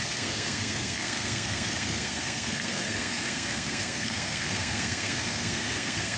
Soundscapes > Urban
by the west fountain of Glen Lake in Pitman, New Jersey 2025 05 13-12 27 37
Recorded in mid-May 2025 by the west fountain of Glen Lake in Pitman, New Jersey.
field-recording, suburban